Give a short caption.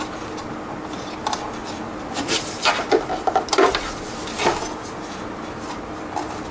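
Scattered clicks, scrapes and light knocks as the front cover of an Akitio Thunder2 Quad hard-drive enclosure is handled and pressed back into place.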